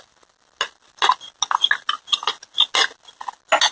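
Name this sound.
spoon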